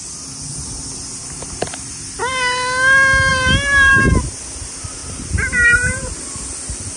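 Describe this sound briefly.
A chatty stray cat meowing again and again.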